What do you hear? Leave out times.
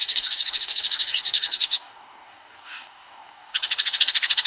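Souza's shrike calling.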